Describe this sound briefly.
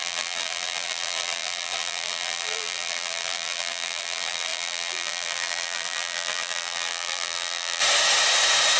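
Handheld hair dryer running steadily: a constant rush of blown air with a faint steady high whine from its motor.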